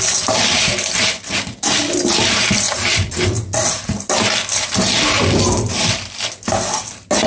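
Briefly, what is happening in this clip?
Metal spoon stirring and tossing puffed rice with chopped vegetables in a stainless steel bowl: continuous irregular scraping and clinking of spoon on steel, with the crisp rustle of the dry puffed rice.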